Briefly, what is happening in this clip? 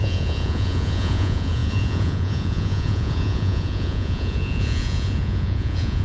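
Double-stack intermodal container cars of a freight train rolling past.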